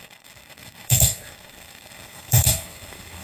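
Three faint computer mouse clicks, each a quick pair of sharp clicks, about a second apart, as dropdown menu options are selected.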